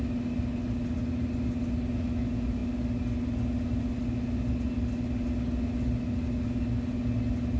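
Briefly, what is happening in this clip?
Steady machine hum with one strong low tone and a faint low rumble, unchanging throughout.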